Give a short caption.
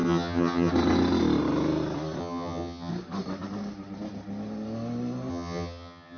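Yamaha 125 dirt bike engine revving as the bike pulls away, its pitch climbing and dropping back several times as it shifts up through the gears.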